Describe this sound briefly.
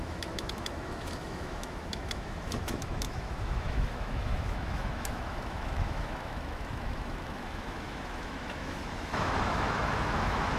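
Road traffic noise: cars passing.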